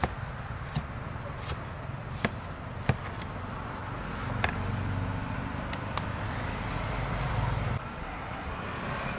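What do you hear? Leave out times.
Cleaver chopping and shaving the husk of young green coconuts against a wooden board.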